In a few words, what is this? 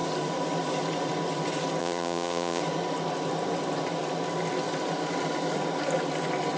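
water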